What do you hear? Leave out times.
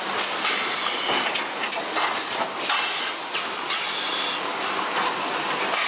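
Automatic carton packaging machinery for welding-wire spools running: a steady mechanical clatter with frequent irregular clicks and knocks from conveyor rollers, guides and moving parts over a constant hiss-like noise.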